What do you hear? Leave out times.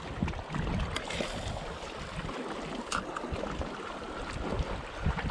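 Wind buffeting the microphone over small waves lapping at a rocky shore, with a few sharp clicks.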